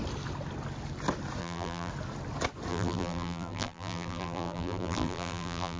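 A boat idles with a steady low hum while a snorkeler's fins splash and churn the water at the surface. Four sharp knocks stand out over it.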